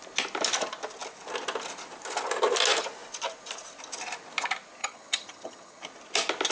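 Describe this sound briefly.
HDMI cables being handled and plugged into a video mixer's ports: faint, irregular clicks of connectors and plastic, with short bursts of cable rustling.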